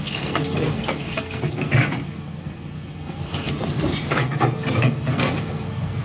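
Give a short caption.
Hitachi Zaxis 210F amphibious excavator's diesel engine running steadily under load while it digs.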